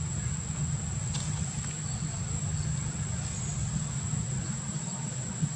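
Steady outdoor ambience: a continuous high-pitched insect drone over a low rumble, with one faint click about a second in.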